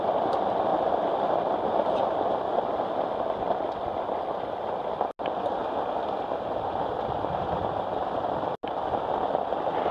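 Steady heavy rain, an even hiss, cut off for an instant twice.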